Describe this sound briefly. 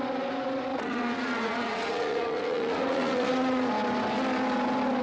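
1970s Formula One racing engines at speed.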